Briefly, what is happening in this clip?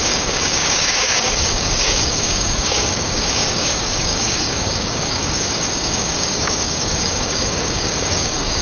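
Steady, high-pitched chorus of meadow insects.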